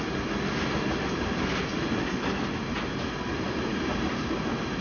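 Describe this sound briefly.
A long freight train of container wagons rolling steadily past.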